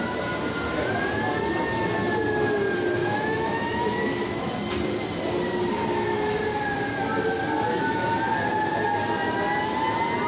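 Emergency-vehicle sirens wailing, several overlapping and each rising and falling slowly over a few seconds, over a steady background hum.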